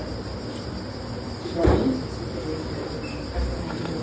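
A glossy page of a large photo book being turned by hand, with one sharp slap about two seconds in as it falls onto the facing page. A faint steady high-pitched tone continues underneath.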